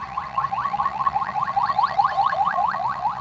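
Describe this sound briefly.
Ambulance siren in its fast yelp mode.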